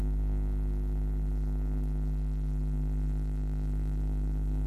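Loud, steady electrical mains hum, low and unchanging, picked up in the recording.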